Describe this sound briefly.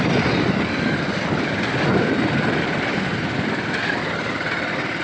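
Motorcycle running along a rough gravel road, its engine mixed with wind on the microphone.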